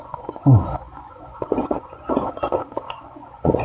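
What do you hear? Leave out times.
A person chewing mouthfuls of Samyang spicy instant noodles, rice and fried chicken, eaten by hand close to the microphone: irregular wet smacks and clicks of the mouth.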